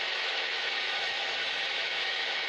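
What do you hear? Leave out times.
Bench belt sander running, with the sawn end of a PVC pipe held against the abrasive belt to sand it flat and smooth.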